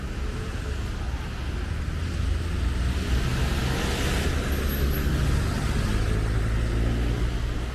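Road traffic on a city avenue: a steady low rumble with a vehicle passing close by, swelling to its loudest around the middle and fading near the end.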